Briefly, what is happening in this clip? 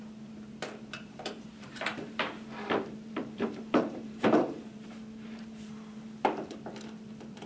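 Knocks and clicks from handling the hutch's wooden furniture panels and a screwdriver while tightening cam locks.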